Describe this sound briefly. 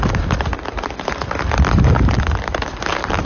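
A hiker's footsteps crunching and scuffing over rough limestone rock and grit, an irregular run of small crackles and scrapes.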